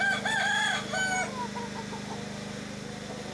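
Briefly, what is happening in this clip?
Several henny gamefowl roosters crowing one after another, with some clucking between the crows.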